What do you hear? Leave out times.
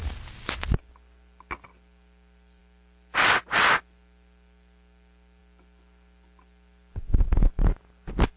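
Steady low electrical hum over near silence, broken by loud, sudden short bursts.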